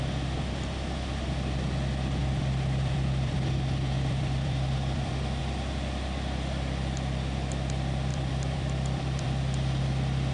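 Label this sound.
engine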